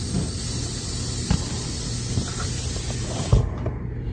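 Ball python hissing: one long, steady exhaled hiss, a defensive warning from a snake ready to strike, that stops suddenly about three and a half seconds in.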